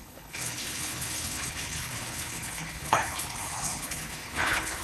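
Fried bitter gourd (karela) sizzling in a little oil in a wok over a gas flame. The sizzle starts about half a second in, a single sharp metal knock comes about three seconds in, and the sizzle swells louder near the end.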